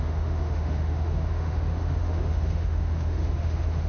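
Jeep Wrangler engine running, a steady low drone heard from inside the cabin.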